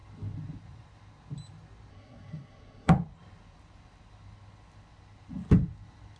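A few soft bumps, then two sharp knocks a little under three seconds apart: the plastic-and-metal case of a face-recognition access terminal knocking against a wooden tabletop as it is handled and turned over.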